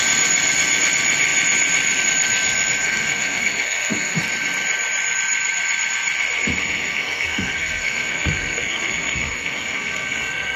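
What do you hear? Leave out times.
Sound decoder in an N scale Bachmann Dash 8-40CW model locomotive playing diesel engine sound through its tiny speaker as the model runs past.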